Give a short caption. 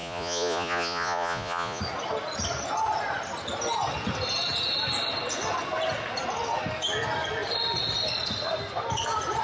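Basketballs bouncing on a hardwood court and sneakers squeaking in short high squeals, several times, among shouts and chatter from players and spectators, all echoing in a large gym.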